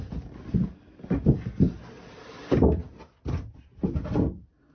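Cardboard model-kit box being opened by hand: a run of knocks and thumps as the box is handled, with a scraping hiss as the lid slides off the base about two seconds in and the loudest bump just after.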